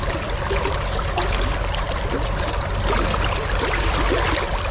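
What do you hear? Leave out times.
River water trickling and running around a boat, with scattered small ticks.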